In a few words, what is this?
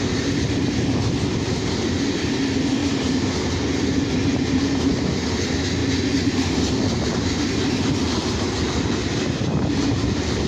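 freight train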